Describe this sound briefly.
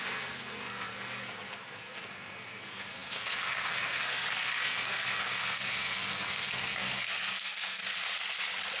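Chevy Silverado pickup engine revving up and down several times while driving through mud, with a loud rushing hiss of spinning tyres spraying mud and water.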